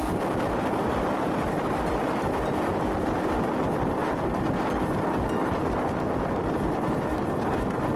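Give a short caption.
Pontoon boat under way at speed: its 115 hp outboard motor running steadily, with water rushing past and wind buffeting the microphone.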